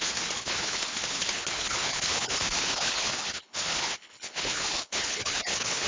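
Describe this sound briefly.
Aerosol spray-paint can hissing in long sprays broken by a few short pauses, applying black paint to a steel frame.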